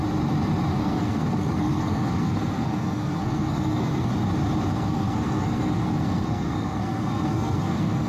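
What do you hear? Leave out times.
Cabin noise inside a Boeing 747-400 in flight: a steady, loud wash of engine and airflow noise, heaviest in the low end, with faint steady hums in it.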